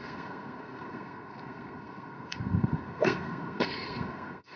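Golf club swing: a brief rush of air, then one sharp crack of the clubhead striking the ball a little over three seconds in, followed by a lighter click about half a second later. Before the swing only a faint steady hiss.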